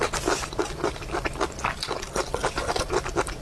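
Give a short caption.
Close-miked mukbang eating: chewing and biting with a dense, irregular run of wet clicks, smacks and crunches, and now and then a scrape. A low, steady hum runs underneath.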